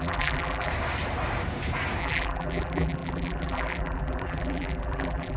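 Typhoon-force wind blowing in gusts that swell every second or two, with a low rumble of wind buffeting the phone's microphone.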